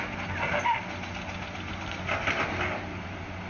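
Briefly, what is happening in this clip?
Tracked hydraulic excavator's diesel engine running steadily while its bucket digs and scrapes through rocky soil, with several bouts of stones and dirt crunching and clattering.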